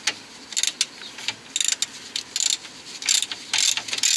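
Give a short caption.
Hand socket ratchet clicking in quick, even runs while the nut on a track rod end ball-joint stud is tightened. A few separate metal clinks come first, as the parts are fitted.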